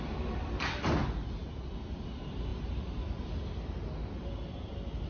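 Steady low rumble of an approaching L subway train, with one short sharp noise about half a second in that is the loudest moment.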